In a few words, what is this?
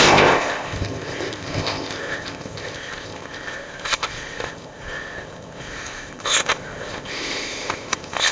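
shotgun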